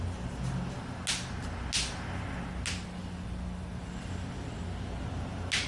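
Several short, sharp clicks at uneven intervals, the loudest about two seconds in, over a steady low hum.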